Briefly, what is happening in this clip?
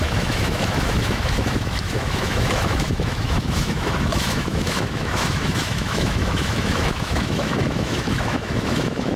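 Wind buffeting the microphone over a steady rush and splash of water along the hull of an inflatable sailing kayak under way.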